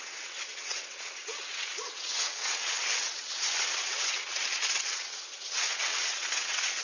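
Dry leaves rustling and crunching as they are gathered up, a continuous crackle with a brief lull near the end.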